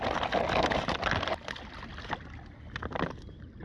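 Water sloshing and splashing, loudest for the first second and a half and then quieter, with a few sharp clicks after that.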